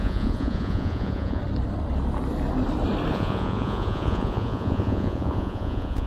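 Steady noise of a rainy street: tyres hissing on wet brick paving as cars pass, over a deep rumble of wind on the microphone.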